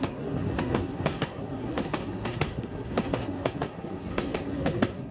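Freight train of car-carrier wagons rolling past, its wheels clicking over rail joints two or three times a second above a steady rumble. The sound fades out near the end.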